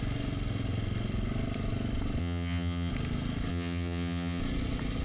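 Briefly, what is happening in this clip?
Dirt bike engine running, its pitch rising and falling as the rider works down a rough dirt road, heard from the rider's chest, with scattered rattles and knocks from the bike jolting over bumps.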